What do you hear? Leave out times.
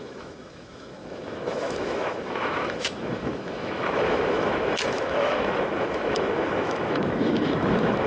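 Mountain bike ridden fast along a dirt and gravel trail.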